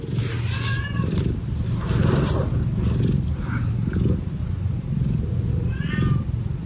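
Domestic cat purring quietly with a low, steady rumble. Two brief soft meows come about half a second in and near the end.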